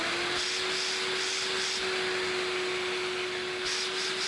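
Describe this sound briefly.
Miele S126 bagged stick vacuum cleaner's 800-watt motor switched on.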